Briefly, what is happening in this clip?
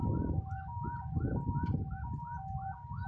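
Several vehicle sirens sounding at once, as from the escort of an official convoy.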